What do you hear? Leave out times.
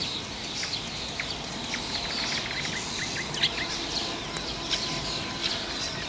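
Several small birds chirping and calling over a steady outdoor background.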